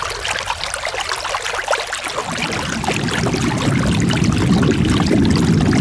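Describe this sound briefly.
Water trickling and dripping down rock, a fine, dense patter of small drips.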